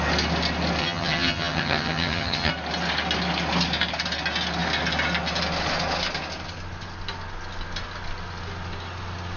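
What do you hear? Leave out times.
Tractor engine running steadily under load while a PTO-driven rotary tiller churns through grassy sod and hard dry soil, a continuous gritty crackle over the engine.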